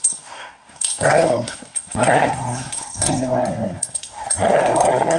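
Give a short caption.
Two dogs, an English pointer and an Italian greyhound puppy, play-fighting with growls and the odd bark in many short bursts, one after another.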